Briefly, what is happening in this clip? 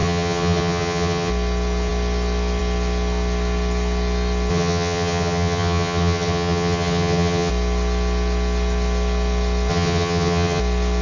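Steady electrical mains hum and buzz, a stack of fixed tones with hiss over it, at an even level with no speech heard.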